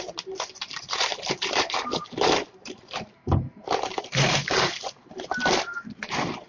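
Foil baseball-card pack wrappers being torn open and crinkled by hand: a dense, irregular run of rustles and crackles.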